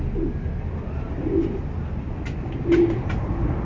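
A pigeon cooing: three low, soft coos about a second and a half apart, over a steady low rumble, with a few sharp clicks in the second half.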